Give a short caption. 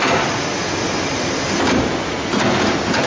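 Automated factory assembly-line machinery running.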